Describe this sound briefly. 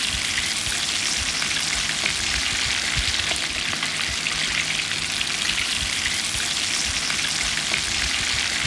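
Flour-coated chicken thighs deep-frying in hot oil.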